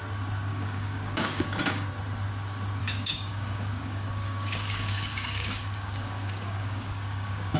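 Dishes and utensils clinking and clattering over a steady low hum, with a short hiss about five seconds in and a last, louder clatter near the end, when the hum stops.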